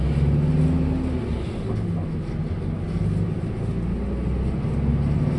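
Route bus engine heard from inside the cabin while it drives off, its low note rising twice as it speeds up.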